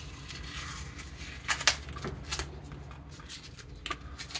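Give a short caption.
Blue painter's tape pulled off the roll and torn, and gloved hands pressing it onto the lid of a plastic storage tub: faint rustling and light clicks.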